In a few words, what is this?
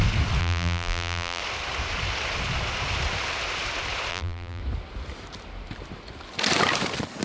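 wind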